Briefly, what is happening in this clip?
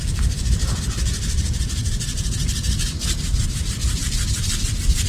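Hand salt grinder being twisted over a rack of ribs: a steady gritty grinding made of fine, rapid clicks, with a low rumble underneath.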